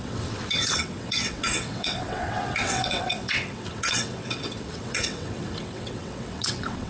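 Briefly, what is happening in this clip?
Knife and fork clinking and scraping against a ceramic dinner plate.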